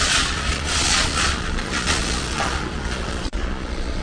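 Cured expanding foam being cut and scraped away by hand from a terrarium's back wall: a series of rasping strokes, about one a second, over a steady low hum. It breaks off suddenly near the end.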